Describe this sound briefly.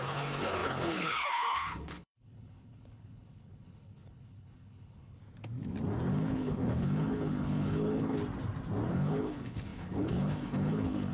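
Dodge Charger engine revving while its tyres spin and squeal in a smoky donut. After a sudden cut, a quieter stretch.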